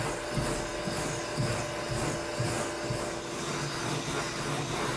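Shop vacuum (a Fein) running steadily as dust extraction through a hose on the sanding tool, with an irregular rubbing of sandpaper strokes on the epoxy-and-fiberglass-coated kayak coaming.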